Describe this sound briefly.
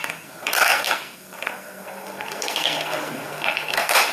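Marbles rolling in a plastic marble run: a dozen or so sharp clacks at irregular intervals as they drop through tubes and strike the track pieces, with a softer rolling sound between as they circle the funnels.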